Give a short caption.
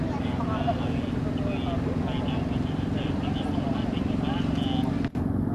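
A steady motor hum under indistinct background voices.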